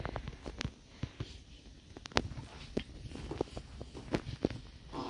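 Small books being handled and set down: scattered, irregular light taps and clicks, with a faint murmur of a voice near the end.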